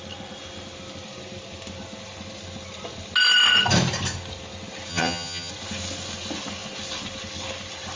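Spice paste sizzling softly in a kadai as yogurt is stirred into it with a spatula. About three and a half seconds in there is a loud, brief ringing scrape with a thud, and a sharp knock of the spatula about a second and a half later.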